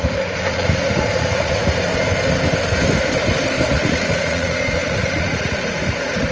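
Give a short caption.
A 2014 Bobcat S530 skid steer loader's diesel engine running steadily as the machine drives and turns.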